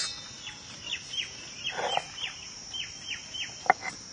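Birds chirping: a run of short, falling calls, a few a second, with a sharp tap or two near the end. A steady high insect drone sounds behind them.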